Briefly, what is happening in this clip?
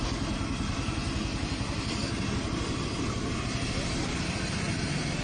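Steady low mechanical rumble with a fast, even pulse.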